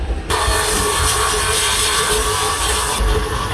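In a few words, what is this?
drill press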